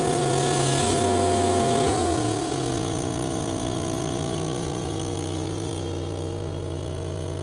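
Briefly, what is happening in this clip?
Wood-Mizer LT40 band sawmill's engine running steadily under load while the band blade saws through a spalted maple log.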